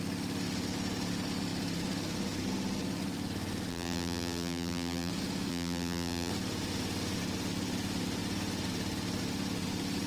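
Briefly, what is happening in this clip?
1974 Toyota Corolla's four-cylinder carburetted engine idling steadily with the hood open.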